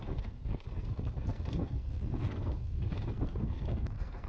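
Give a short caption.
Wind buffeting a camera microphone on a moving mountain bike, over a steady low rumble with irregular knocks and rattles from the bike running over the trail.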